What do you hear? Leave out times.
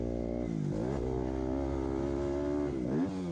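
Dirt bike engine heard from on board, its pitch climbing and falling again and again as the throttle is opened and closed.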